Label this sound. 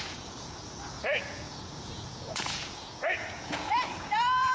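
whip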